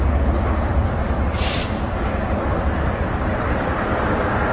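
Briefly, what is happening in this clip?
Lead GE diesel locomotives of a BNSF double-stack intermodal train passing close by: a steady, loud rumble of engines with wheel-on-rail noise.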